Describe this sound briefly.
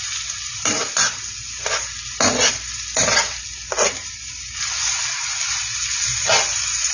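Sliced onions sizzling in hot oil in a metal wok, with a metal spatula scraping and clanking against the wok at irregular moments as they are stirred.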